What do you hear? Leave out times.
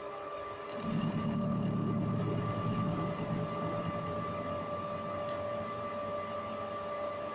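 Metal lathe running with a steady machine whine while a turning tool faces a large spinning steel disc.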